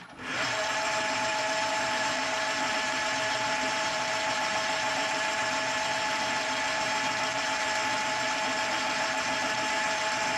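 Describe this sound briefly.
Metal lathe running with a steady whine while a carbide tool turns down the outside rim of a brass blank held in a collet.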